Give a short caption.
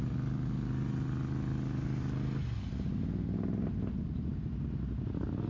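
ATV engine running at a steady throttle.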